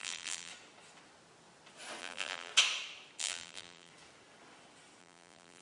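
Small metal hardware clinking as washers, the basket and mudguard brackets and a nut are slid onto a tricycle's front axle end by hand. There are several short clusters of clicks, the sharpest about two and a half seconds in, and then they stop.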